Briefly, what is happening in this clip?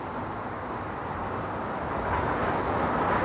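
ZET tram passing close.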